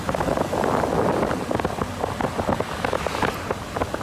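Wind buffeting the microphone on a moving motorbike: a loud, rough rush in uneven gusts over a steady low rumble of the ride.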